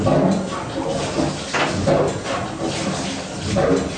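Steam tug's engine running, with repeated hissing chuffs and mechanical clatter over a steady steam hiss.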